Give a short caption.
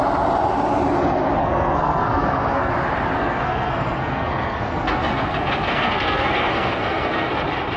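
Steel Eel, a Morgan steel mega coaster, with a train rolling along its track.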